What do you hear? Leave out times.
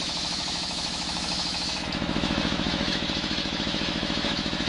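Belt-driven table circular saw ripping coconut wood into rafter strips.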